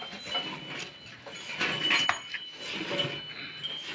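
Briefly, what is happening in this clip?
Hand milking of a cow: jets of milk squirting one after another into a steel bucket that already holds frothy milk, with faint steady high tones like the metal pail ringing.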